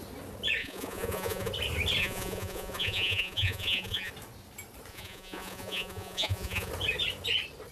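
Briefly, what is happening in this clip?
A flock of parrots flapping their wings in flight.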